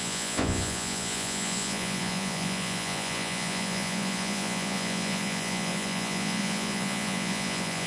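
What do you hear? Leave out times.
Loud jet noise from fighter jets flying past.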